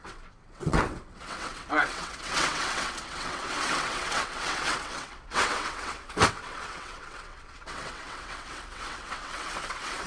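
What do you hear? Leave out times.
Cardboard shipping box and packing material being handled as a case is unpacked: continuous rustling and crinkling of packaging.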